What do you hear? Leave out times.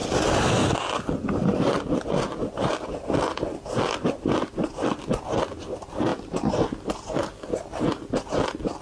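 A person biting and chewing a block of white ice close to the microphone: a dense run of crunching and crackling as teeth break the ice.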